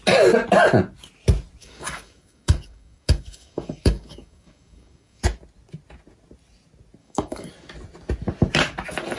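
Kinetic sand play: a hard plastic cutter tool knocking on a tabletop in scattered single taps, then a longer stretch of crumbly scraping and squishing as the sand is pressed and shaped by hand.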